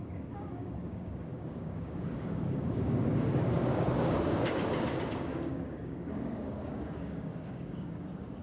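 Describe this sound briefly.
Steel Vengeance hybrid roller coaster train running past overhead on its steel track atop the wooden structure.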